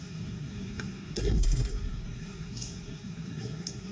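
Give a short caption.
Long-handled cable crimp tool and metal parts clinking at a bench vise while a crimp sleeve is squeezed onto 1/8-inch steel parking brake cable.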